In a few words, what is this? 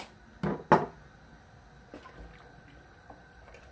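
stirring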